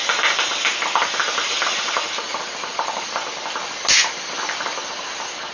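Ronson butane jet lighter hissing as its flame is held over a glass bong bowl, with rapid small bubbling ticks as smoke is drawn through the water. One sharp click about four seconds in as the lighter is sparked again, then a fainter hiss.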